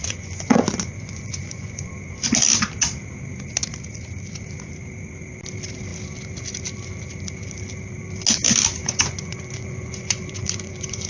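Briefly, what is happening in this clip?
Hands handling a craft palm tree made of plastic drinking straws and floral tape: scattered light clicks and rustles.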